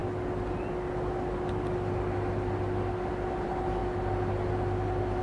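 Steady machine hum holding one constant tone, with a faint click just under two seconds in.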